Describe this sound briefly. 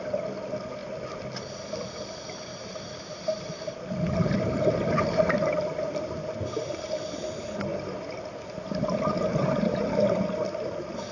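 Scuba diver breathing through a regulator underwater.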